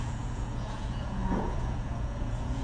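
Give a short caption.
Steady vehicle engine rumble heard from inside the cabin.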